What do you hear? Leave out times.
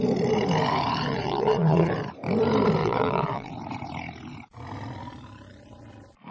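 Lions roaring, one call after another, rising and falling in loudness, with several sudden loud roars breaking in.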